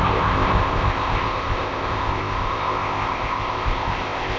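Rushing canyon water: a steady, loud rush with a deep rumble underneath.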